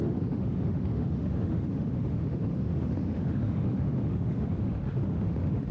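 Loud, steady rumble of a motorboat running at speed while towing a waterskier, with heavy wind buffeting on the microphone; the noise drops off sharply near the end.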